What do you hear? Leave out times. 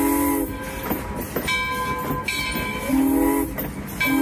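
Train rolling along with steady wheel rumble and rail clatter.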